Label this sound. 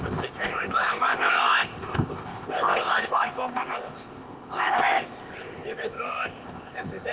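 shouting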